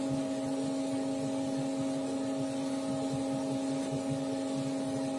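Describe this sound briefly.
Coffee roaster's bean-cooling tray running: a steady motor hum and the rush of the cooling fan drawing air through the beans as the stirring arms sweep them around.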